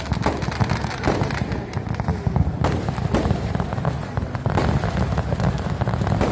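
Firecrackers packed into a burning Ravana effigy going off in a dense, continuous crackle of rapid bangs, with aerial firework shells bursting overhead. A few louder bangs stand out from the crackle.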